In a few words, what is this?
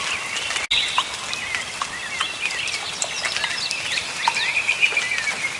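birds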